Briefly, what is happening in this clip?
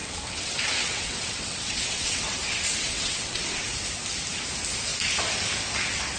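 Steady rain falling, an even hiss with a few louder spatters.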